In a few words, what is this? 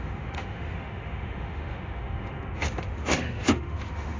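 car door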